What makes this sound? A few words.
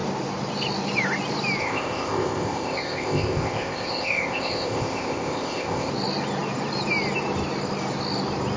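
lion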